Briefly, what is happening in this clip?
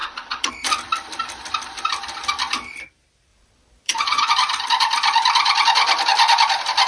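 Yamaha KX-150 cassette deck running a tape. It is heard in several stretches that cut off abruptly to dead silence, each starting with a sharp click.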